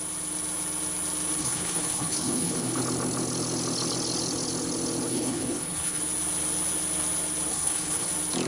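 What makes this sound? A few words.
lathe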